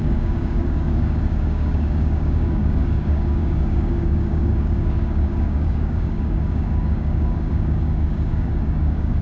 Le Mesnil-sous-Jumièges, France - Le Mesnil-sous-Jumièges ferry
The ferry crossing the Seine river, from Yville-Sur-Seine to Le Mesnil-sous-Jumièges. It's charging cars. Unfortunately, it's raining a lot.
17 September 2016, 19:00